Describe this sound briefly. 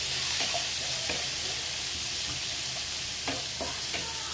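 Onion and green chillies frying in cumin-tempered olive oil, sizzling steadily while being stirred, with a few sharp knocks of a utensil on the pan.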